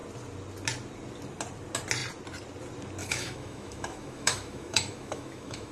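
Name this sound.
spoon and bowl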